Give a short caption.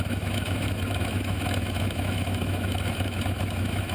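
Onboard sound of a dirt-track race car's engine at speed.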